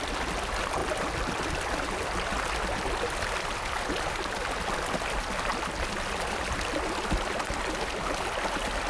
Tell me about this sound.
Soundscapes > Nature
Daytime recording of flowing mountain river water. Recorded with a Zoom H1essential.